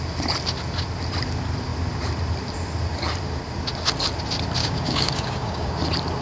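Cocker spaniel paddling across a swimming pool: small irregular splashes and laps of water, a few at a time, over a steady low hum.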